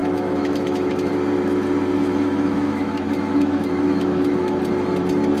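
Hydraulic forging press running steadily, its electric motor and pump giving a constant hum while a hot Damascus billet is squeezed between the dies, with frequent light ticks over it.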